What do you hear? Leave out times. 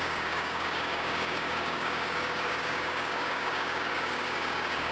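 Cummins diesel engine in a Ford Dentside truck running steadily at low revs, a deep even engine note that holds without revving up or down.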